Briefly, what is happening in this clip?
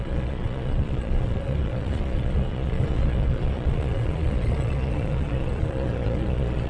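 City street traffic.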